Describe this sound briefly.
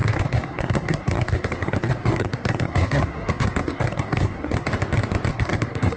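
Vedikettu fireworks: firecrackers going off in a dense, unbroken barrage of bangs, one after another too fast to count, with a heavy low thud under them.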